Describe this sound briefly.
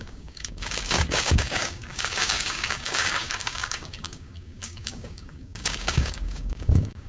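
Plastic grocery packaging crinkling and rustling as it is handled, with several knocks as packages are set down on a kitchen counter.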